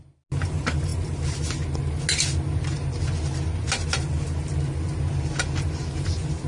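Hand kneading dough in a steel plate, with a few sharp clinks as the plate and the wearer's bangles knock together, the loudest about two seconds in, over a steady low hum.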